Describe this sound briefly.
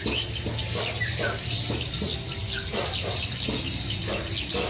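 Birds chirping repeatedly in short calls.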